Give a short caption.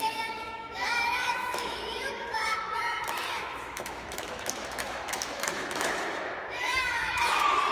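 A group of young girls shouting a cheer together in chanted phrases.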